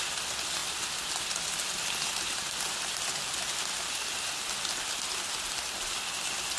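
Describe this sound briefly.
Steady rain falling: an even hiss with a few louder, separate drop ticks scattered through it.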